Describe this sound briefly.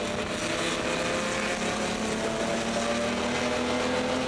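Spec E30 BMW race car's straight-six engine heard from inside the stripped-out cabin, revs climbing and falling through the gears.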